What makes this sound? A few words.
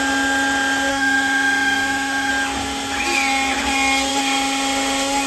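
CNC mill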